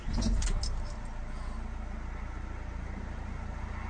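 Renault Trafic's 1.6 dCi four-cylinder diesel engine being started: a brief crank and catch about half a second in, then settling into a steady low idle.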